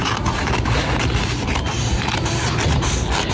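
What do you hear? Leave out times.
Scissors cutting through contact paper and its paper backing.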